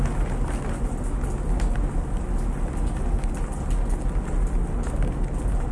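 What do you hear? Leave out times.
Steady rain with scattered drop ticks over a continuous low rumble from laundry machines running.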